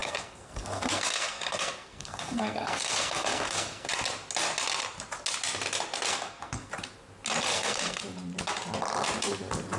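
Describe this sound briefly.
Rummikub tiles clicking and clacking against one another and against a plastic tile rack as they are drawn and set in place: many quick, irregular clicks.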